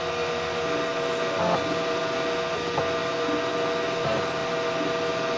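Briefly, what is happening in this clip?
Homemade 3D printer's stepper motors whining steadily in two held tones while printing slowly.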